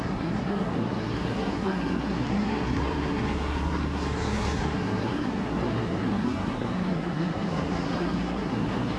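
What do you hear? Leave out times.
Go-kart engine heard from on board at racing speed, its pitch rising and falling as the kart accelerates along the straights and slows for the corners.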